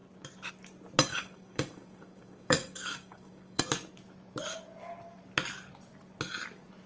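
Metal spoon clinking and scraping against a plate while eating: about a dozen sharp, irregular clinks.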